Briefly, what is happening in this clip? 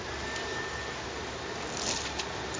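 Tesla Roadster Sport electric car pulling away almost silently on wet pavement.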